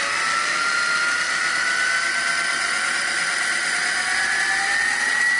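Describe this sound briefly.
MX 8x14 mini-lathe running with its metal change-gear train engaged, very noisy, the gear whine rising in pitch in two spells as the spindle speed is turned up from about 500 to about 2800 rpm. A steady high-pitched whine runs underneath, which the owner thinks comes from the motor's PWM three-phase controller.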